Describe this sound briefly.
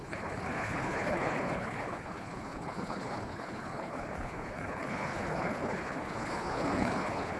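Small waves breaking and washing up a sandy beach.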